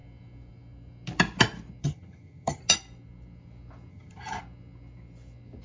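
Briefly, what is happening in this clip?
Metal spoon clinking and scraping against a ceramic bowl as raw fish strips are stirred through melted butter.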